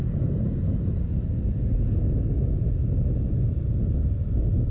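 Snowmobile running as it tows a sled across the ice: a steady low rumble.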